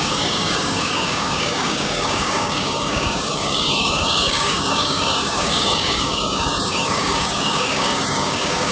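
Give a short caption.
Horizontal trolley bandsaw mill running with its blade cutting lengthwise through a log: a steady, unbroken machine noise.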